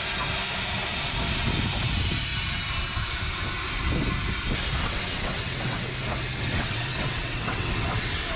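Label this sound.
steam locomotive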